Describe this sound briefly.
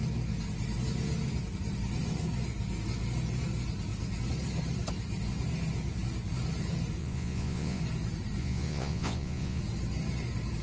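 Turbocharged LS V8 in a Camaro idling steadily at around 800 rpm, still warming up after a cold start.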